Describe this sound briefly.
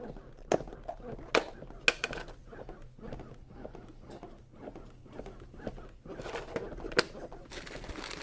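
Chest compressions on a CPR training manikin: repeated clicks and knocks from the manikin and the equipment being handled, with the rescuer breathing hard from the effort.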